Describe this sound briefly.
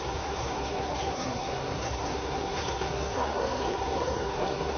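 Distant, drawn-out howling from the woods, purported to be a coyote.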